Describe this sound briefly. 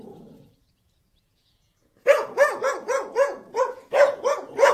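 Dog barking.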